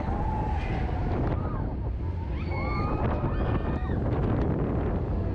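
Wind buffeting the microphone over a heavy low rumble as a Zamperla disko coaster's car runs along its track, with riders' voices calling out and rising and falling in pitch over it.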